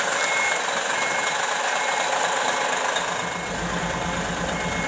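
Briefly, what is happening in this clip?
Heavy lorries' diesel engines running at low speed.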